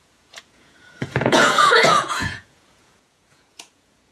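A short wordless vocal outburst from a young woman, lasting about a second and a half, with a few faint clicks before and after it.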